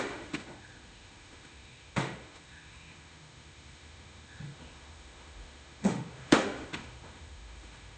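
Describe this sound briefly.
Baseball smacking into leather catcher's mitts.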